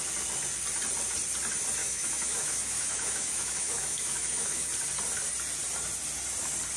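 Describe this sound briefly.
Cap plug inserting and pressing machine for 5-gallon water barrel caps running, with a steady hiss of compressed air from its pneumatic cylinders.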